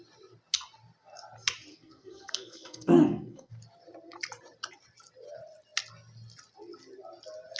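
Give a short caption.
Close-miked eating sounds of a person chewing a hand-fed mouthful of rice and fish: wet chewing, lip smacks and small clicks, irregular throughout.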